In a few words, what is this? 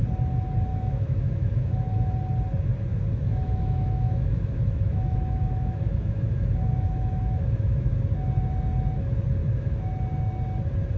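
crossing bell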